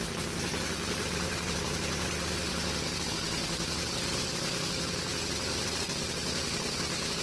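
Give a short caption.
Nitro Funny Car's supercharged Hemi engine running a pit warm-up at a steady, loud idle.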